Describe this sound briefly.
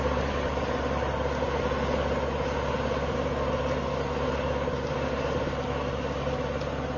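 MTZ 820.2 tractor's four-cylinder diesel engine running steadily as it pulls a disc harrow through the field, fading a little as it moves away.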